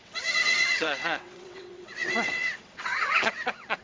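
Young lambs and goat kids bleating: several high, quavering calls one after another.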